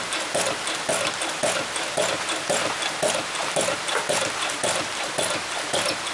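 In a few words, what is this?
flame-eater engine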